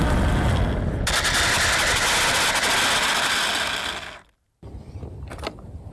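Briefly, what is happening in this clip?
The homemade RC ground-effect craft's motor and propeller whine over heavy wind rush on its onboard microphone.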